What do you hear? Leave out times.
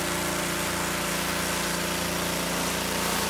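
Pressure washer running steadily: the machine's engine drones continuously under the hiss of the high-pressure water jet striking wooden fence boards.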